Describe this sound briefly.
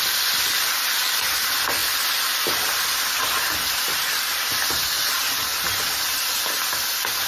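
Pieces of pork backbone frying in a little oil in a hot pan, a steady sizzle.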